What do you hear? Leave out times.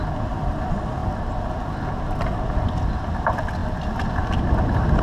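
Wind on the microphone and tyre rumble from a Pedego City Commuter electric bicycle rolling over rough, cracked asphalt, heard from its handlebars. A few sharp clicks and knocks come through as the bike rides over bumps.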